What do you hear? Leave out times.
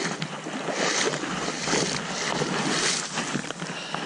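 Water sloshing and splashing close to the microphone, with wind on the microphone and many small irregular clicks and knocks of handling.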